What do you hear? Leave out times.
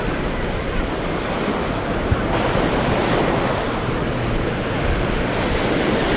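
Small waves breaking and washing up on a sandy shore in a steady rush, with wind buffeting the microphone.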